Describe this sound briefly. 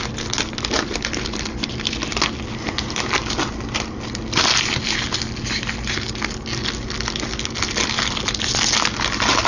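Foil Topps Chrome card-pack wrappers crinkling and crumpling in the hands, in irregular crackles, as packs are opened.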